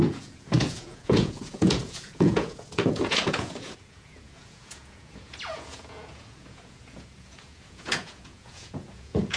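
Footsteps climbing stairs: about seven loud, evenly paced steps roughly half a second apart. They are followed a couple of seconds later by a short falling creak and then a few lighter knocks near the end.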